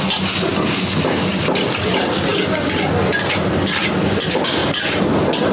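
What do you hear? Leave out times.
Metal spatula scraping and clanking repeatedly against an iron wok as chicken and vegetables are stir-fried, over a steady sizzle.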